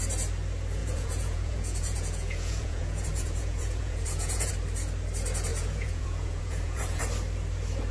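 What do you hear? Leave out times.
Graphite pencil scratching across sketchbook paper in short, irregular strokes.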